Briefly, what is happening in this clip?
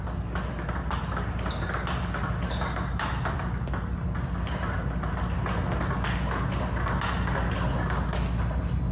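Table tennis balls fed by a Power Pong robot, struck with a paddle and bouncing on the table: sharp clicks in quick, uneven succession over a steady low hum.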